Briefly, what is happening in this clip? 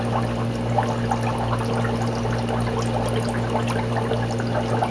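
Water splashing and dripping as wet clumps of green hair algae are pulled by hand out of a water-filled algae scrubber box, with a steady low hum underneath.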